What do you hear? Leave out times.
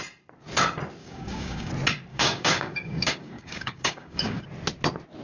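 Hammer tapping a center punch on 3/16-inch steel plate, marking the hole centres for drilling: a long run of sharp, irregular metallic taps.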